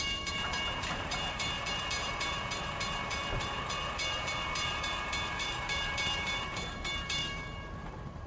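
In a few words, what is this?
crossing bell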